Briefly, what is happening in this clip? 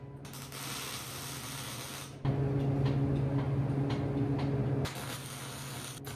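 Arc welding on a steel-tube frame.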